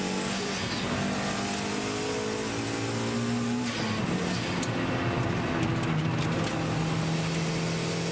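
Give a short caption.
Turbocharged Toyota MR2 AW11 engine under hard acceleration, heard from inside the cabin.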